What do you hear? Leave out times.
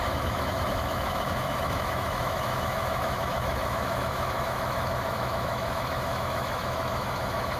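Deutz-Fahr Agrotron 215 tractor's diesel engine, just started and running steadily.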